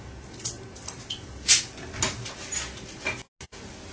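Wooden kitchen cupboard being opened and things handled in it: a few short knocks and clicks, the loudest about halfway through. The sound cuts out completely for a moment near the end.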